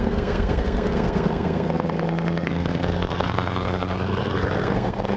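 Scania 4-series truck driving at a steady speed, its engine running with an even low drone over tyre and road noise.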